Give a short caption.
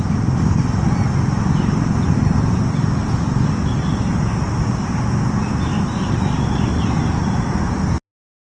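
Outdoor ambience: a steady high-pitched insect drone over a low rumble, with scattered faint bird chirps.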